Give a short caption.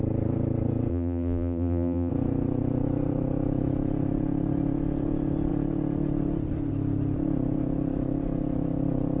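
Kawasaki Ninja 250 FI's parallel-twin engine running at a steady cruise, with wind noise over the microphone.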